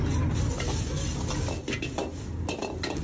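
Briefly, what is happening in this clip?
Stir-frying fried rice in a large wok: a steady low roar under a metal ladle clattering, scraping and knocking against the wok.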